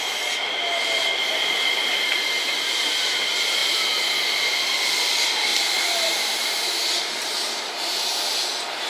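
JR West 227 series electric multiple unit rolling past at low speed: a steady electric whine from its traction equipment over the hiss of wheels on rail, with a tone that falls in pitch over a few seconds as the train slows.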